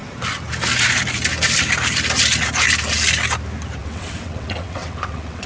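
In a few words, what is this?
trowel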